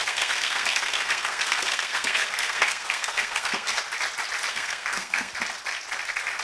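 Audience applauding: dense, steady clapping that slowly thins and fades near the end.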